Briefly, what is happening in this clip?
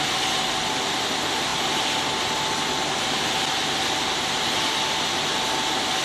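Dry dog food production line machinery running steadily. It makes a continuous mechanical noise with a steady whine-like tone running through it.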